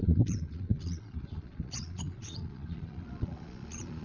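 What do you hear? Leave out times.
Caged scarlet minivet (sepah raja) calling: runs of short, sharp, high chirps in quick clusters, pausing briefly now and then, over a low rumble.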